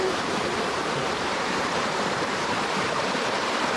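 Shallow river rushing over rocks: a loud, steady wash of flowing water.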